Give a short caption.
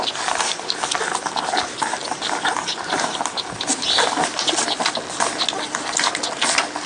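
Newborn Shar-Pei puppies nursing: a busy stream of wet suckling clicks and smacks, with short high squeaks and whimpers breaking in here and there.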